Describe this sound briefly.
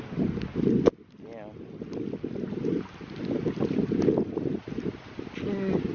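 Wind buffeting the microphone over heavy rain, gusting unevenly.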